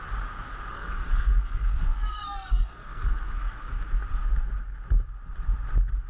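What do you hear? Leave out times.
Wind rushing and buffeting on a helmet-mounted action camera during a fast downhill mountain-bike run, with the bike rattling and knocking over the rough dirt trail.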